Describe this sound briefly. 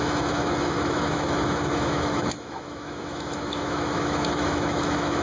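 A suction device runs steadily, holding a slight vacuum on the car's cooling system so no coolant spills while a hose is off. It makes a continuous noisy rush with a low hum, dropping away briefly a few times and building back up.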